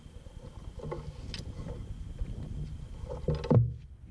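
Light clicks and knocks of a combination wrench and feeler gauge on the rocker arms of a stopped diesel while the valve lash is set, over a low rumble. A louder knock comes about three and a half seconds in.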